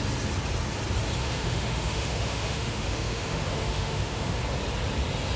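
Steady rushing noise of wind and rain, with a fluttering low rumble from wind buffeting the microphone.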